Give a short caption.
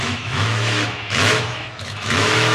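Monster truck engine revving hard in short repeated surges.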